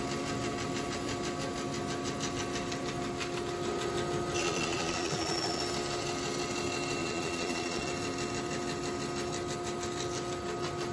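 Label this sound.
bandsaw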